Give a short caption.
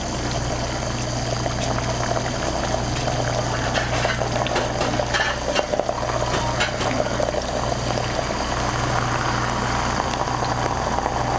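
Beaten egg sizzling and bubbling in a hot stainless-steel frying pan while chopsticks twist it into a tornado omelette, over a steady low hum.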